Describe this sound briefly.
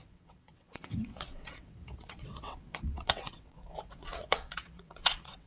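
Origami paper being folded and pressed into creases by hand: irregular soft crinkles and crackles with short pauses.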